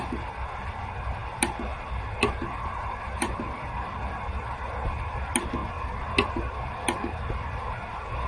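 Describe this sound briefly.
Small tactile push buttons on a timer circuit board clicking under a finger.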